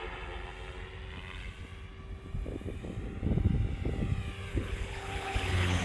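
Beam E5 Archon electric RC helicopter in flight: the whine of its motor and rotor blades, sliding up and down in pitch as it passes. Gusts of wind buffet the microphone in the middle.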